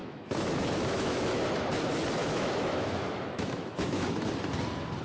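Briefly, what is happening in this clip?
Fireworks display firing without pause: dense, rapid, overlapping bangs and crackles.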